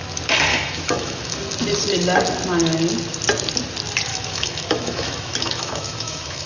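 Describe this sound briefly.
Hot oil sizzling around chicken pieces in a pan, with scraping and sharp knocks as a wire skimmer and a wooden spatula press the pieces against the pan to drain the oil.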